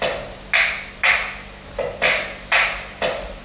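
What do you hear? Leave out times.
Bombo legüero drum track playing a slow Argentine zamba rhythm at about 60 beats a minute.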